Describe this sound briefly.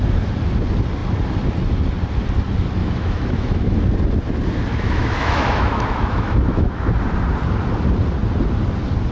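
Wind buffeting the microphone while riding a road bike at speed, with a low rumble throughout.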